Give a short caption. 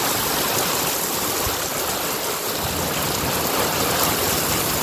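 Steady rain during a thunderstorm.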